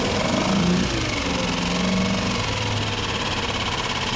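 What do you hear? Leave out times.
Tohatsu MFS3.5A four-stroke outboard motor running steadily a little above idle.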